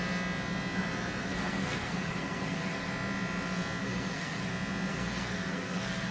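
Corded Remington electric hair clippers running steadily while cutting a woman's hair, a constant even hum.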